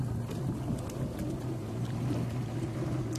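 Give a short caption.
A boat's motor idling steadily with a low hum.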